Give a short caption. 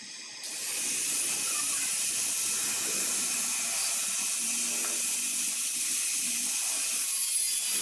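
Oxy-acetylene torch flame hissing steadily as it heats aluminium in a small steel cup.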